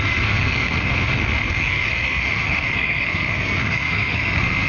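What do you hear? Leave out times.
A motorcycle cruising at highway speed, heard from a camera mounted on the bike.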